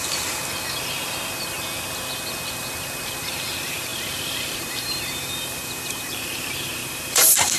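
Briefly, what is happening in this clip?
A compound bow shot.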